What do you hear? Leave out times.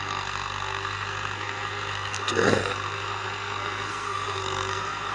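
A Fiat 640 tractor's four-cylinder diesel engine runs steadily under load as it pulls a tillage implement across the field.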